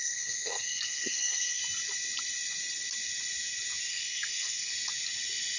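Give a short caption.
A steady, high-pitched chorus of insects in riverside jungle.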